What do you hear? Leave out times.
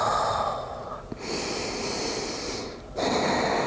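A woman breathing deeply and audibly close to the microphone while she holds a stretch.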